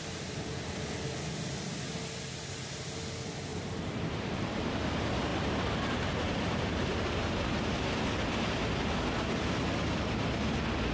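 Steady rushing outdoor noise, with no distinct event in it. It grows louder and fuller about three and a half seconds in.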